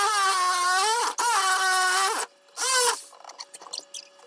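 Oscillating multi-tool cutting into a painted wooden cabinet face frame: a steady high whine whose pitch wavers as the blade loads in the cut. It stops about two and a half seconds in, gives one more short burst, then only faint clicks and knocks follow.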